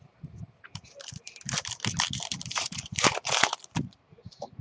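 A Topps Archives baseball card pack being torn open, with a dense crackle of wrapper tearing and crinkling for about three seconds, amid softer handling rustle.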